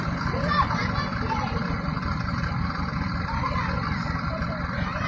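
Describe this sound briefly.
Diesel tractor engine running steadily with a low, even rumble, and faint voices in the background.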